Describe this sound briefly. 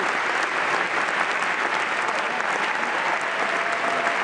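Large audience applauding steadily, with a few voices calling out over the clapping.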